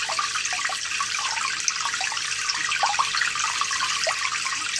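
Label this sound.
running water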